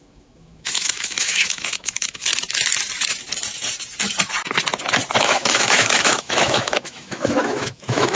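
Paper packaging being handled: rustling and crinkling of shredded paper filler and a cardboard mailer box as gloved hands press the contents down and close the box. It starts suddenly about half a second in, after a quiet start, and goes on as an irregular string of crackles.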